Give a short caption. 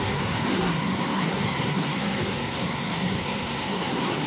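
High-pressure washer jet spraying steadily against a mud-caked tractor's rear tyre, steel cage wheel and bodywork, the water splattering off the metal and rubber.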